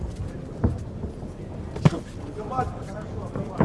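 Three sharp thuds of a boxing exchange in the ring, roughly a second or more apart, over a steady low murmur of the arena crowd.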